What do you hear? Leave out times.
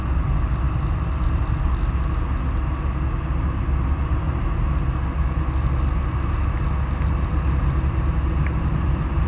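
Steady, loud rumble of fast travel down an asphalt road, with wind buffeting the microphone.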